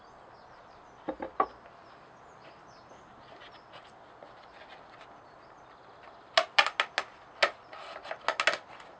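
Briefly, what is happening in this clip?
Scissors cutting through stiff birch bark.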